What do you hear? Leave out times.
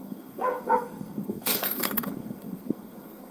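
Snow Wolf M24 spring-powered airsoft sniper rifle firing a 0.80 g steel BB into a coin at close range.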